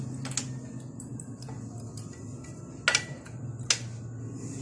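A few sharp metallic clicks and clinks of metal parts being handled, the loudest a close pair about three seconds in and another about a second later, over a faint low steady hum.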